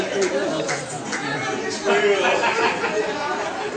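Indistinct chatter: several voices talking over one another in a hall.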